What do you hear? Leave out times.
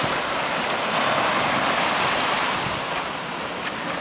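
Small ocean waves breaking and washing up over a pebble beach, a steady wash of surf, with wind buffeting the microphone.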